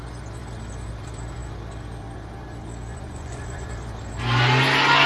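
Engine of a homemade twin-blade sawmill drops back to a steady idle at the start, idles, then revs up again about four and a half seconds in.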